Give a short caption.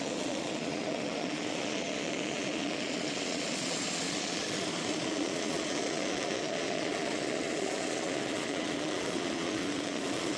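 Pilatus PC-12 NG single-engine turboprop running on the ground while taxiing and lining up, a steady loud turbine whine with propeller drone.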